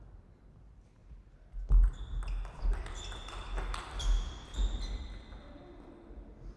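Table tennis rally: a quick run of sharp knocks as the celluloid-type ball is struck by rackets and bounces on the table, starting about two seconds in and stopping around five seconds, with high squeaks of shoes on the court floor during the play.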